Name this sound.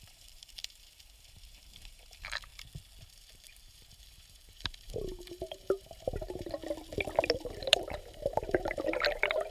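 water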